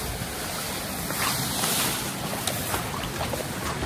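Steady rush of a mountain river's flowing water, with a few brief clicks.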